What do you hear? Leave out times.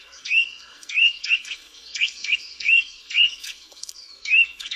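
Eurasian nuthatch calling.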